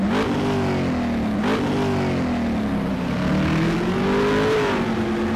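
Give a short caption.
Car engine accelerating hard through the gears.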